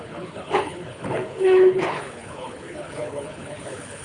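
Indistinct voices of people talking in the room over a steady background hiss, with one voice held on a longer sound near the middle.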